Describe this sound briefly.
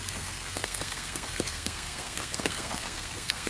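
Steady rain falling into a puddle and onto wet ground: a constant hiss with many separate drop splashes landing at irregular moments.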